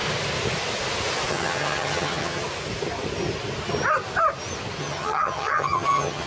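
Steady rush of breaking ocean surf; about halfway through, a dog breaks in with a run of short, high, wavering yelps and whines, the loudest sounds here.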